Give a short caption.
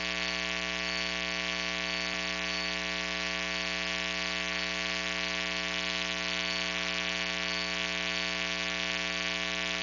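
Steady, faint electrical mains hum with a ladder of overtones over light hiss, unchanging throughout.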